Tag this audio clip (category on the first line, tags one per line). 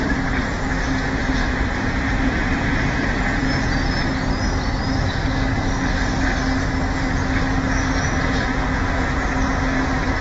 Soundscapes > Nature
sound-installation
natural-soundscape